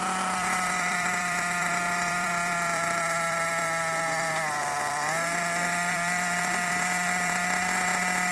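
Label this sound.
RC nitro engine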